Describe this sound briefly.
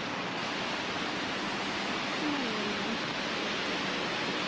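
Waterfall rushing steadily, an unbroken hiss of falling water.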